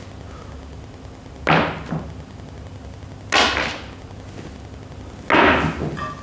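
Three objects dropped one after another onto a wooden stage floor, each landing with a sudden thud and a short rattling tail, about two seconds apart; the last is the loudest.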